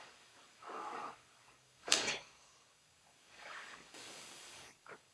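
A joint cracking under an osteopath's manipulation of the leg: one loud pop about two seconds in, the sound of gas released from the joint (cavitation). Softer handling noises come before it and a small click near the end.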